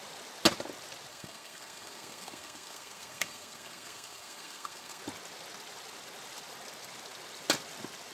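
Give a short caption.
Axe blows splitting firewood on a chopping block.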